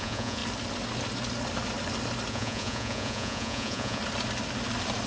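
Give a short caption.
Spaghetti in tomato-and-lobster sauce simmering in a wok over a gas burner: a steady low sizzle, with a steady low hum beneath it.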